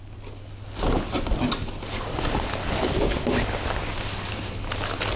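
Hard plastic RC crawler body shell being handled and set aside: irregular knocks, clicks and rustling, starting about half a second in.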